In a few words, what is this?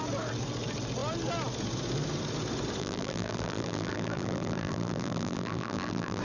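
car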